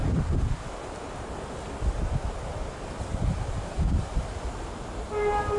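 Wind buffeting the microphone in gusts. Near the end, two short blasts at one pitch from a train horn as a train nears the level crossing.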